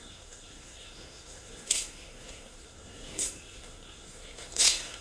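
Fresh curry leaves being plucked from their stems by hand: three short, crisp rustles about a second and a half apart.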